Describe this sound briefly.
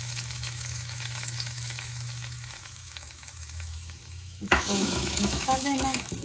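Fried onions in hot desi ghee poured onto haleem as a baghar (tempering), sizzling with a steady hiss that slowly fades.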